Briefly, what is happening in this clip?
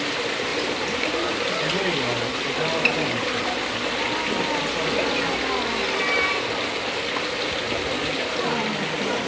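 Steady trickle of running water through a shallow rocky stream pool, with people talking in the background.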